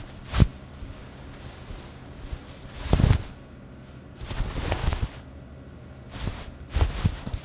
Sound effects > Other
Ruffling Clothing Foley
I recorded myself ruffling and generally interacting with a heavy hoodie - it is a long clip with many performances.